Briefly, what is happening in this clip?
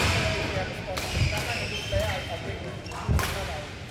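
Badminton rackets striking shuttlecocks in rallies: sharp smacks at irregular intervals, echoing in a large hall, with players' voices mixed in.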